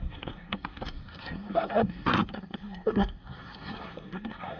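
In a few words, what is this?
jet ski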